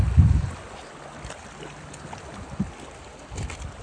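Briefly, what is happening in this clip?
Running water of a stream, a steady rushing sound, with a few short low thumps on the microphone.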